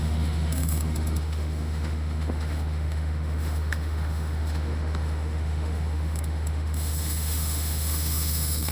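Steady low rumble throughout, with a high hissing buzz for about two seconds near the end.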